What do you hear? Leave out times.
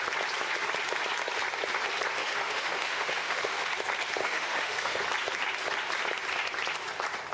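Audience applauding steadily in a hall.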